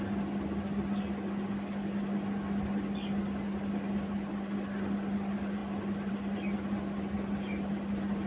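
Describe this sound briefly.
A steady low hum over a soft background hiss.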